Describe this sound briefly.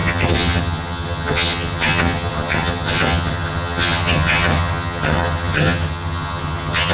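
Torque wrench ratcheting in short runs of sharp clicks as the bolts of an aluminium automatic-transmission valve body are run down to about 70 inch-pounds.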